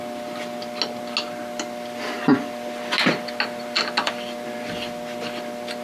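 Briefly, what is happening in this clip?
Steel parts of a dividing-head tailstock being handled and fitted together: irregular metallic clicks, clinks and light knocks, some louder than others. A steady low hum runs underneath.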